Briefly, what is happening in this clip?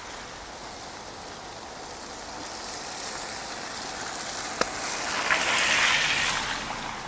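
Steady light rain on wet pavement and puddles, with faint scattered drips.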